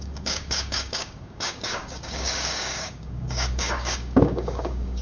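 Aerosol carb cleaner sprayed through a straw onto a chainsaw carburetor's fuel-line connectors to degrease them: several quick spurts, then a long hiss, more short spurts, and another long hiss near the end.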